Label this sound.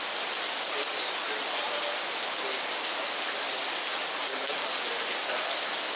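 rain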